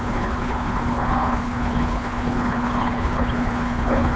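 Steady outdoor background noise with a constant low hum, and a faint short arched call about a second in.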